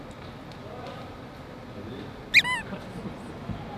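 A single short, high-pitched squeak about two and a half seconds in, over quiet room tone.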